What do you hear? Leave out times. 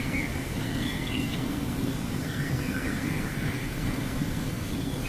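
Wild birds singing, short repeated notes and phrases coming in runs throughout, over a steady low hum.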